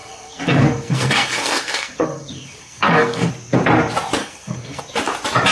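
Steel tooth bar knocking and scraping against the steel cutting edge of a Kubota loader bucket as it is shifted into place, several sharp clanks with a metallic ring after each.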